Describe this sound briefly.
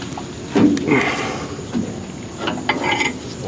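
Scattered light metal clicks and clinks of a screwdriver levering a front shock absorber's lower mounting plate into line with the bolt holes in the lower control arm, with a few dull knocks between.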